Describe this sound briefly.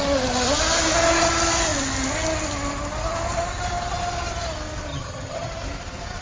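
Radio-controlled speedboat running at speed, its motor a steady whine over the hiss of spray.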